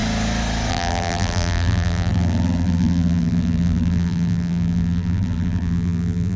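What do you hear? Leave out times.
UAZ Hunter off-roader's engine revving up and down repeatedly as it crawls through a muddy, waterlogged forest rut.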